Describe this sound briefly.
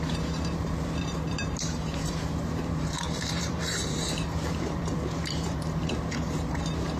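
Close-miked crackling and tearing of crisp fried meat pulled apart by hand.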